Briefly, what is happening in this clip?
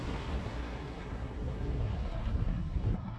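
Wind buffeting the microphone over a steady rush of sea water, with a low, uneven rumble throughout.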